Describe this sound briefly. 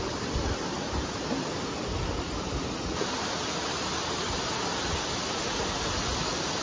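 Steady rushing of water from a weir waterfall and a shallow river.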